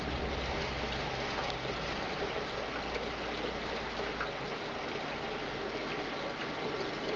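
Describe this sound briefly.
Steady bubbling and gushing of HHO (oxyhydrogen) gas streaming up through water in a glass tank from a diffuser at the bottom.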